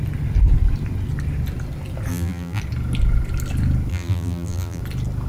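Two Pomeranians eating from food bowls: faint chewing with a few soft clicks and knocks against the bowls, over a steady low hum.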